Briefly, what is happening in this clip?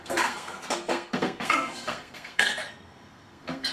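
Dishes being washed and handled in a stainless steel kitchen sink: ceramic and steel bowls clattering and clinking against each other and the sink in irregular bursts, with two short pauses.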